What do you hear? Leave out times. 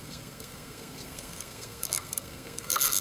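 A hooked tilapia thrashing at the pond's surface as it is reeled in.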